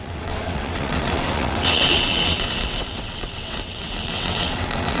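Steady low rumble of a ship's engines and the sea on an open aft deck. From about two seconds in to near the end, a steady high hiss sounds over it.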